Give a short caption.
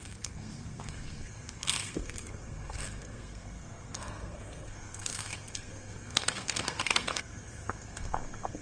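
Close-up crunching and chewing of a folded, toasted taco.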